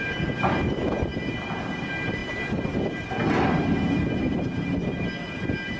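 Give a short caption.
Strong wind buffeting the microphone in gusts over the rumble of the ferry's machinery, with a steady high-pitched whine of several tones.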